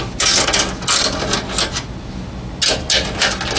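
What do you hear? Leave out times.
Ratchet socket wrench clicking in repeated bursts as the bolts holding a snow blower's scraper blade to the auger housing are backed out.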